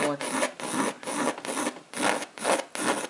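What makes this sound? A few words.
pencil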